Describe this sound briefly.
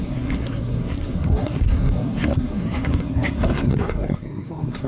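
A steady low hum, with scattered knocks of footsteps on concrete.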